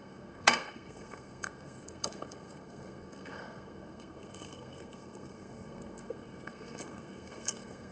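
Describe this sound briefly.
Close-miked eating: biting and chewing a soft pan-fried hotteok (Korean stuffed pancake), with scattered small mouth clicks and ticks.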